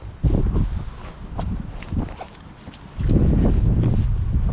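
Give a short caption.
Footsteps and rustling from walking through grass and scrub, with wind buffeting the camera microphone.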